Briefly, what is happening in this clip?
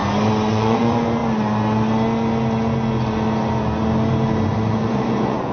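Snowmobile engine under heavy load dragging a long green cedar log up a steep snowy hill.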